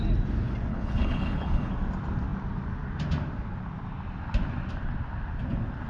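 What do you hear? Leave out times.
BMX bike riding skatepark ramps: a steady low rumble of tyres rolling.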